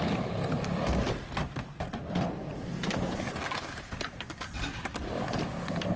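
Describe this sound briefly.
Skateboard rolling and carving on a halfpipe ramp, wheels rumbling, with scattered clacks and knocks of the board on the ramp.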